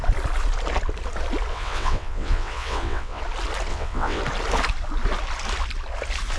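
Footsteps splashing through a shallow stream and crunching over dry leaf litter, in irregular steps, with wind rumbling on the microphone.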